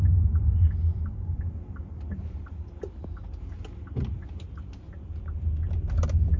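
A car's turn-signal indicator ticking steadily, heard inside the cabin over a low road rumble. The rumble fades through the middle as the car slows and rises again as it pulls away.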